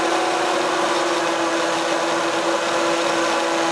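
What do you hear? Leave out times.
Cordless 20V drills boring into a cement block with a 3/8-inch masonry bit. The motors run at a steady whine under continuous load, with grinding noise from the bit in the block.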